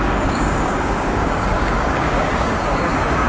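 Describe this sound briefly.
Steady outdoor background noise with a few faint, short, high bird chirps.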